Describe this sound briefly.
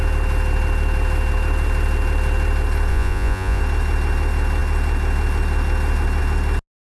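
Military 5-ton truck's diesel engine idling steadily, warming up after a cold start. It is heard first from inside the cab.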